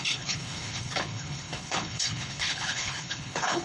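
Steel ladle and spoon scraping and clinking against a frying pan while stirring a thick onion-tomato masala: irregular clinks and scrapes, the sharpest twice around two seconds in and again near the end.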